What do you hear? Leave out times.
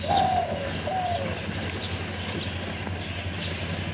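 Birds calling.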